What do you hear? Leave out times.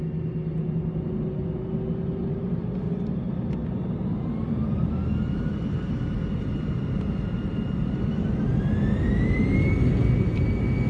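Airbus A318's CFM56 turbofan engines, heard from inside the cabin beside the wing. They first run at a steady idle hum.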